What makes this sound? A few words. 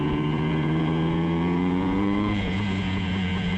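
motorcycle engine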